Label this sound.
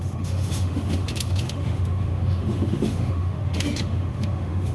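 pistol parts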